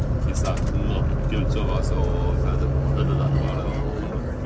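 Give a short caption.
Rail-replacement bus engine and road noise heard from inside the passenger cabin.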